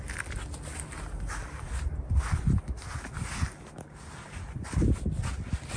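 Footsteps on the ground beside the outdoor unit: several irregular steps with short scuffs and low thumps.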